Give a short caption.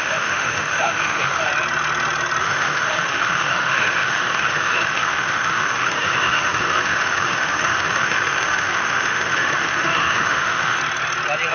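Mercedes GL 350 CDI's 3.0-litre V6 turbo-diesel running steadily at idle, just restarted after a fuel-filter change and air bleed.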